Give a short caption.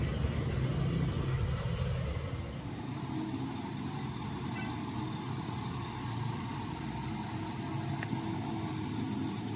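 Compressed-air paint spray gun hissing steadily as it sprays paint, with a motor running low underneath.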